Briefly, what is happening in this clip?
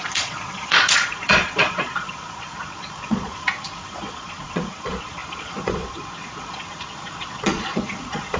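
A tempering of mustard seeds, urad dal, fenugreek and curry leaves crackles in hot oil in a small pan with scattered pops and clicks.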